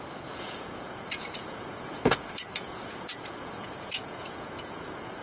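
Metal-handled butterfly knife (balisong) flipped open by hand: a quick run of sharp metallic clicks and clacks as the handles swing on their pivots and knock together. The run starts about a second in and lasts about three seconds.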